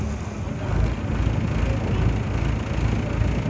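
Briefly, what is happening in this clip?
Tourist motorboat underway on open water: an uneven low rumble with wind buffeting the microphone and a hiss of water.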